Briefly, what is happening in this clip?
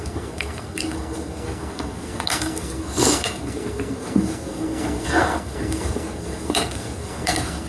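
Chewing and mouth sounds of someone eating soft ravioli in cream sauce, with a metal fork clinking sharply against a glass baking dish about half a dozen times.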